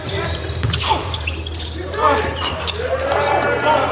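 Basketball bouncing on a hardwood court, a few separate strikes, with players' voices calling out on the court over a steady low arena hum.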